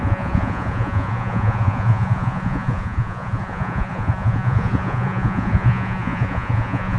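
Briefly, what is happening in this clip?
A 2014 Toyota Corolla LE's four-cylinder engine idling, heard from inside the cabin as a steady low hum.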